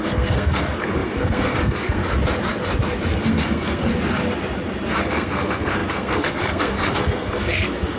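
Wax crayon rubbed quickly back and forth on a paper worksheet: a faint, rapid scratching of many short strokes.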